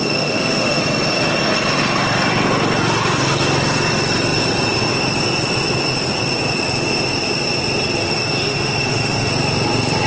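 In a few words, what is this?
insects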